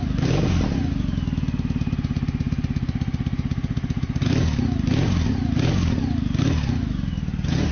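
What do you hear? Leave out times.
Kawasaki W800's air-cooled parallel-twin engine idling through stainless headers and reverse-cone megaphone slip-on mufflers with the baffles fitted, blipped with the throttle again and again so the revs jump and fall back each time. A pleasant exhaust note.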